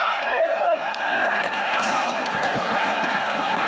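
Crowd of spectators, many voices overlapping at once, shouting and cheering steadily through the play, with a few sharp knocks.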